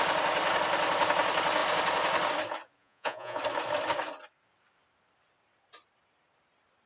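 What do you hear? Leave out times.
Electric sewing machine running a straight-stitch seam through layered terry towel in three runs.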